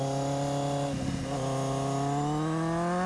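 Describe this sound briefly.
Kawasaki Z800e's inline-four engine pulling the bike along, heard from the rider's position.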